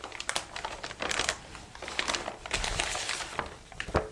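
Clear plastic parts bag crinkling and rustling as it is handled, with irregular small clicks from the tools and parts inside.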